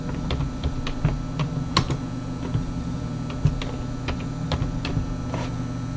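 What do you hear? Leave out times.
Computer keyboard being typed on, a scatter of irregular key clicks over a steady low hum.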